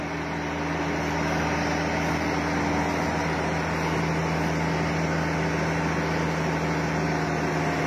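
Heavy machinery's diesel engine running steadily: an even, low drone.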